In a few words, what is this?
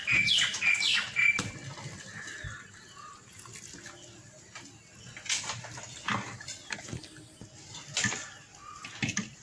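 bird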